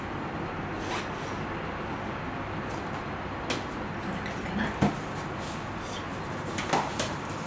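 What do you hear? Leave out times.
Latex balloon being blown up and handled: a few short squeaks and rubs of the stretched rubber.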